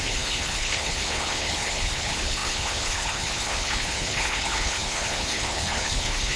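Steady, even hiss with no distinct knocks or tool sounds.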